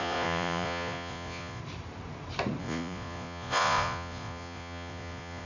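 Meat cleaver chopping through black-skinned chicken on a wooden chopping block. There are a couple of lighter knocks about two and a half seconds in, then one sharp chop that rings briefly about three and a half seconds in.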